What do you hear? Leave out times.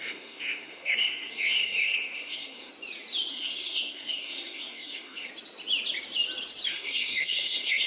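Birdsong.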